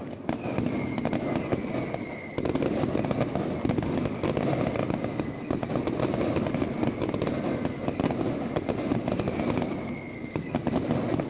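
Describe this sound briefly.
Fireworks display: aerial shells and low-level effects bursting in a dense, continuous barrage of bangs and crackle with no pauses.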